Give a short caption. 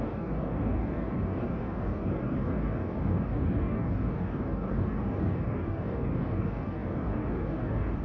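Jet airliner cabin noise: a steady, unbroken rush of air and engine drone, strongest in the low range, with no changes or distinct events.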